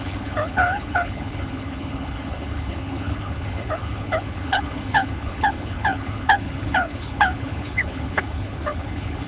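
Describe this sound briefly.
Rose-ringed parakeet giving short, hooked-sounding calls.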